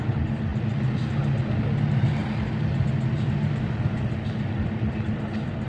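An engine idling: a low, even drone.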